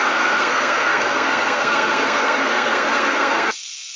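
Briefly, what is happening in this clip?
Metal lathe running while a bi-metal hole saw in the tailstock chuck cuts into a spinning metal plate, giving a loud, even cutting noise.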